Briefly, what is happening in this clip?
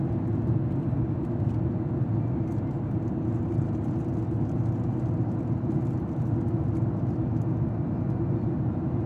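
Steady cabin drone of a Boeing 737-800's CFM56-7B turbofan engines during the climb after takeoff, heard from a window seat beside the wing: an even, low rumble with a constant hum.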